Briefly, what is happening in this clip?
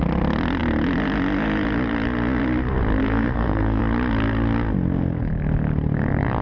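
Motocross dirt bike engine heard from a helmet-mounted camera, revving hard under acceleration, climbing in pitch through the gears and dropping back again and again as the rider rolls on and off the throttle.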